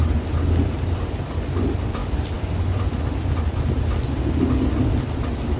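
Rain falling steadily with a low, continuous rumble of thunder, and scattered raindrops ticking close by.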